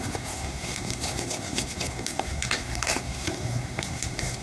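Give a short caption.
Plastic spatula scraping pressed eyeshadow out of a makeup palette pan.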